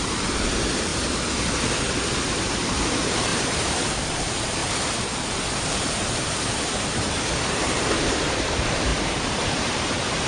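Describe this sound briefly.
Small mountain waterfall spilling over boulders close by: a steady, full rush of falling water.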